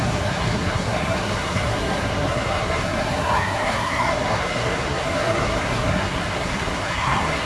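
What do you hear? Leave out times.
Steady engine rumble of airport traffic.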